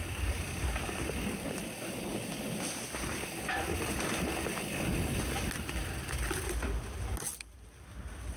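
Mountain bike rolling fast over a rough dirt trail: a steady rumble of tyres and air, with scattered clicks and rattles as it goes over bumps. It dies down for a moment near the end, then picks up again.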